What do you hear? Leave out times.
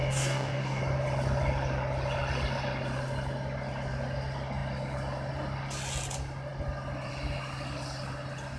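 Case International 2022 cotton picker's diesel engine running steadily under load while it picks cotton.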